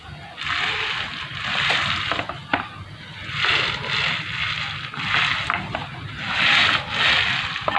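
Foam texture roller rolling back and forth over a wet cement and waterproofing-liquid coating on a wooden speaker box: a sticky, rasping swish that swells and fades with each stroke, about once a second, with a few sharp clicks.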